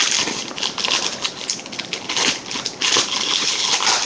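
Foil trading-card pack wrapper being crinkled and torn open by hand: a run of irregular crackles and rustles.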